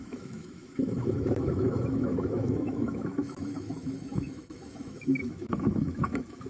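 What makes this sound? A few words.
water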